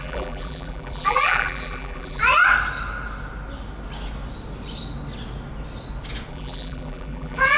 sunny Sunday late morning, conversation of two kids, across the backyard, from one house to the other.
(Sony PCM D50)